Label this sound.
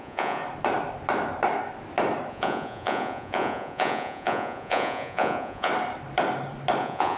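meat cleaver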